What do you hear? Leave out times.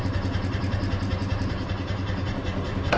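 Anyang self-contained power hammer started up for a test run after reassembly of its ram and stuffing box.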